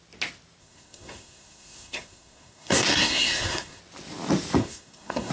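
A few faint clicks, then a sudden thump about two and a half seconds in, followed by rustling and a few knocks: a person shifting and getting up off a couch close to the microphone.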